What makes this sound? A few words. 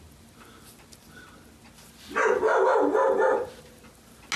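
dog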